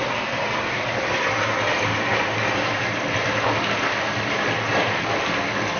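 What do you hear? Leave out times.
Water pouring from a pipe and splashing into a basin below, a steady rush with no break.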